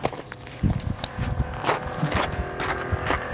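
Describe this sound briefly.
Footsteps crunching on a gravel driveway: a run of irregular steps.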